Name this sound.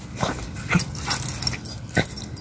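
dog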